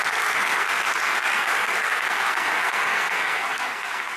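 Audience applauding at the end of a talk, tapering off slowly over the last second or so.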